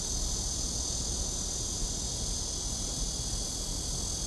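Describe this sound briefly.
Cicadas droning in a steady, high-pitched chorus over a low, steady background rumble.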